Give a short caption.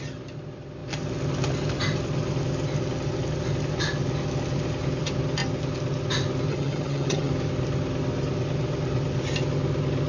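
A wheat rava dosa sizzling steadily in oil on a hot dosa tawa, with sharp clicks and scrapes of a steel spatula against the pan as it is lifted and folded. A steady low hum runs underneath.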